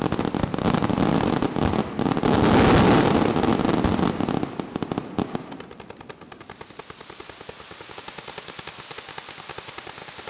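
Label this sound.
fireworks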